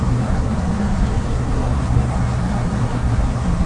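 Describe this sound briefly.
Steady electrical mains hum with hiss in the recording chain, a constant low buzz with no change.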